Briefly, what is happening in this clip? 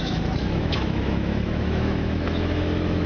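Go-kart engines racing on a tight indoor track.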